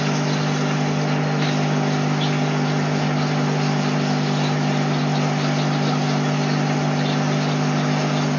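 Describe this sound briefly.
Aquarium air pump humming steadily as it drives a sponge filter, with faint bubbling.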